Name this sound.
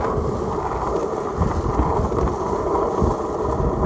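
skateboard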